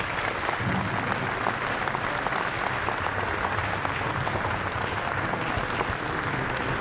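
Audience applauding in a large hall: dense, steady clapping that breaks out all at once.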